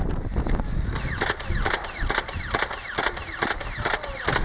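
Nerf Stampede motorized blaster firing full-auto from about a second in, about three shots a second, each shot with a falling whine. The blaster has an upgraded spring but no voltage mod, which gives its firing its strained, sick sound.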